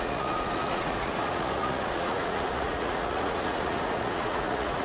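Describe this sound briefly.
Heavy tracked earthmoving machine working in sand: diesel engine running under load and steel tracks clattering, steady and loud.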